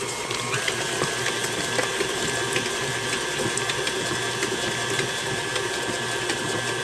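KitchenAid tilt-head stand mixer running at low speed with its flat beater, beating an egg into creamed butter and brown sugar: a steady motor whine whose pitch shifts about half a second in. It switches off just before the end.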